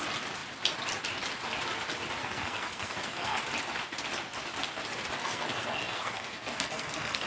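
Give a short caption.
Steady rain falling, an even hiss of drops, with a few short bird calls.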